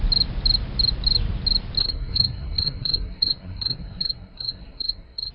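Rhythmic high chirping like a cricket's, about three chirps a second, over a low rumble, growing fainter near the end.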